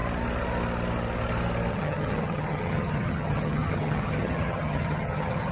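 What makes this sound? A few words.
tractor engine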